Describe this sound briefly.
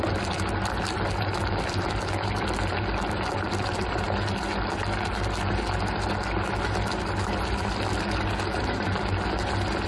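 Thick tomato purée bubbling as it cooks in a pan.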